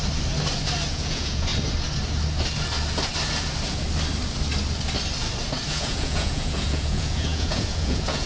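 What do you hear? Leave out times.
Passenger train rolling slowly through a station, heard from an open carriage window: a steady low rumble of the carriage and its running gear.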